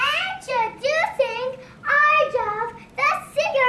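A young child's high-pitched voice in a run of short, wordless sung phrases that glide up and down in pitch, ending with a long falling glide.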